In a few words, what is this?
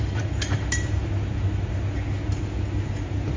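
clutch assembly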